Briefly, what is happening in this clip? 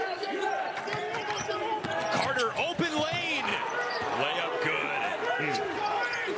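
Basketball being dribbled on a hardwood court, a run of repeated bounces, with voices in the arena behind it.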